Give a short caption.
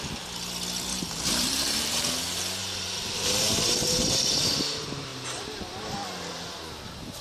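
Engine of an off-road 4x4 trial vehicle revving again and again, its pitch rising and falling in repeated surges as it works through a dirt section, with scattered knocks and clicks.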